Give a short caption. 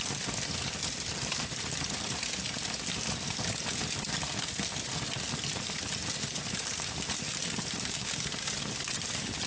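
Wood fire burning in a fireplace: a steady low rush of flames with frequent sharp crackles and pops from the burning logs, a few of them louder.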